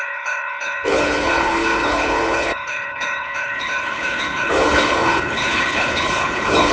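Diesel locomotive horn blowing a series of blasts with short breaks at a grade crossing, over the steady ringing of the crossing bells and the low rumble of the approaching train.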